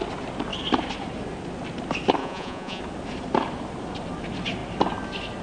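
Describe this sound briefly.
Tennis ball struck by rackets on a hard court.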